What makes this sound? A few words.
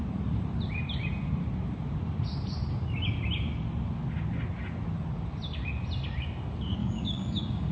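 bird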